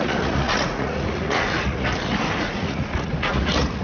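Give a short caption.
Inline skate wheels rolling and scraping on asphalt, with an irregular stream of sharp clacks from hockey sticks hitting the ball and the pavement. A low wind rumble on the microphone runs underneath.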